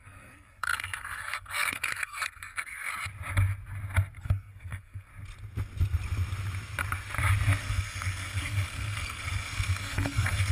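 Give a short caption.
Plastic sled sliding fast down a snowy slope.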